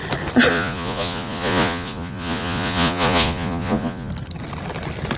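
Clear plastic zip-top bag crinkling and rustling in irregular crackles as hands rummage through it.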